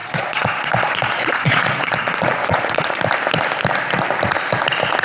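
A large audience applauding, with dense clapping that starts abruptly and keeps going. One single louder clap stands out about one and a half seconds in.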